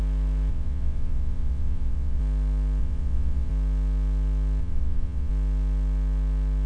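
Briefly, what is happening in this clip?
Steady low electrical mains hum, with no other sound over it.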